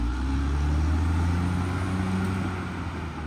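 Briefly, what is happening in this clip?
Caterpillar D6R XL bulldozer's diesel engine.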